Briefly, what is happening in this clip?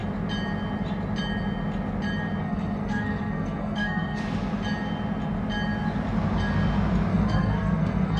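A steady low droning rumble.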